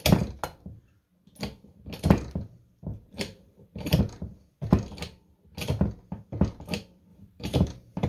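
A hand-pumped 5-ton hydraulic bearing puller being worked stroke by stroke while it draws a ball bearing off a motor shaft. It gives about a dozen short mechanical knocks, roughly one a second.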